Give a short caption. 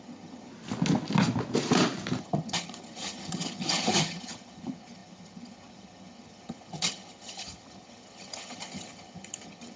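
Bedding fabric rustling and crinkling in irregular bursts as two kittens scramble and wrestle in a quilt and duvet.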